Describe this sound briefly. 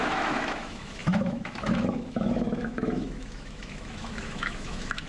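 Steller sea lion at close range taking ice from a hand.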